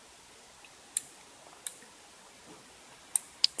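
A few short, sharp clicks on a laptop, stepping through photos in a picture viewer, over near silence: one about a second in, another near two seconds, and a quick run of three near the end.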